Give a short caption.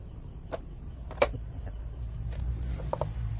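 Scattered light clicks and taps from handling a metal body-filler spreader at a bus body panel, over a faint low hum.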